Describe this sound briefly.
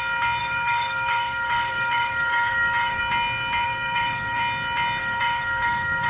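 Railroad grade-crossing warning bell ringing steadily and continuously, the crossing signal activated for an approaching train.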